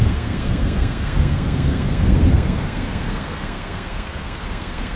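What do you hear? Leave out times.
Thunder rumbling over a steady hiss of summer rain.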